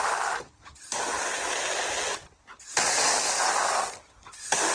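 Hose spray nozzle hissing in four bursts of about a second each, with short breaks between them, its water spattering into a plastic kiddie pool.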